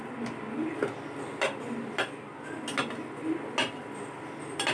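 A metal spatula clinking against an aluminium cooking pot while stirring Malabar spinach leaves. There are five or six sharp clinks at irregular intervals, about a second apart.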